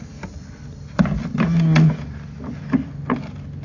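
Hand tool working at a plastic car headlight housing: a sharp click about a second in, a short squeak just after, then a few light clicks and taps.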